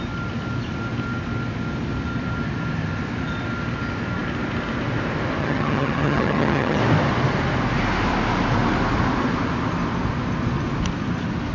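Steady low rumble of background noise that swells louder about five and a half seconds in, then eases off, with a faint thin whine underneath.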